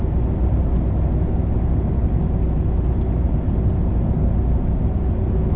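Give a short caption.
Cab interior of a DAF XF 510 truck cruising at steady speed: a constant low drone from its PACCAR MX-13 straight-six diesel, mixed with tyre and road noise.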